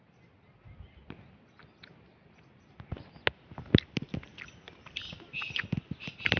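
Irregular crackling and snapping of dry grass and brush underfoot and against the body. It starts about two and a half seconds in and grows busier towards the end.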